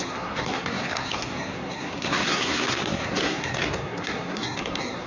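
Foil packaging pouch crinkling and crackling as it is handled and opened by hand, with a denser burst of rustling about two and a half seconds in.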